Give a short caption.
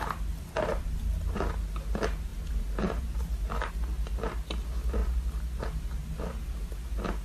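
A person biting and chewing a piece of chalk close to the microphone.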